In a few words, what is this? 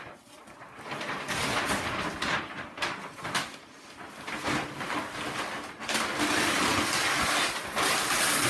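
paper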